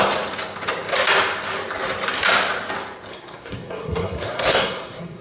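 Wooden door being shut with a thud, followed by three sharp clicks as it is latched and locked.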